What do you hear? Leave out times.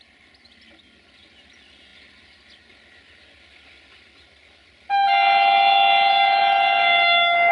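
Multi-tone air horn of a GM Class 64 diesel locomotive, sounded in loud, long held blasts one after another with only brief breaks between them.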